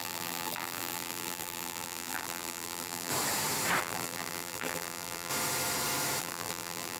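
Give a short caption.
Wood-Mizer WM3500 industrial band sawmill running steadily with a hissing machine noise while a log is sawn.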